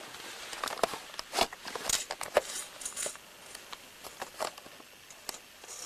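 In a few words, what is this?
rustling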